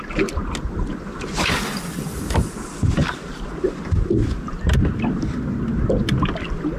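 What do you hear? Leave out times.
Light clicks and knocks from rod, reel and hull, over a low rumble of water and wind around an aluminum bass boat.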